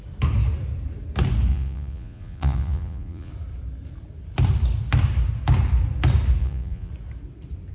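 A basketball dribbled on a sports-hall court floor, seven echoing bounces: about a second apart at first, then quicker, roughly two a second, from about four seconds in.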